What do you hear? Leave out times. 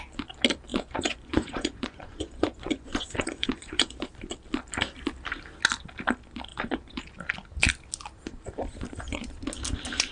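Close-miked chewing of boneless sweet-spicy sauced fried chicken, with many sharp crunches.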